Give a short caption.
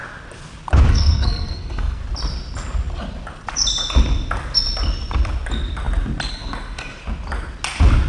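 Table tennis rallies: the ball clicking sharply off bats and table, some hits with a short high ping, and loud low thuds from the players' footwork on the wooden hall floor.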